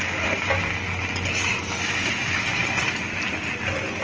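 Potatoes and egg frying in a pan with a steady sizzle, while a metal spatula clinks against the pan several times as the bhujia is stirred.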